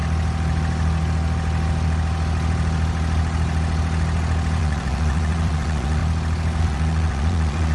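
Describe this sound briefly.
Inboard diesel engine of a wooden abra water taxi running steadily under way: a loud, even low drone with a thin steady whine above it.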